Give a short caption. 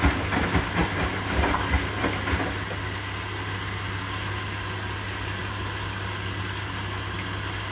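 Hotpoint NSWR843C washing machine in its final rinse: the drum tumbles the wet load, water sloshing and splashing, over a steady low hum.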